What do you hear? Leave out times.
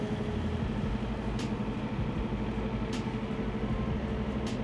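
Semi truck's diesel engine running steadily at low speed while the rig reverses, a constant drone heard from inside the cab.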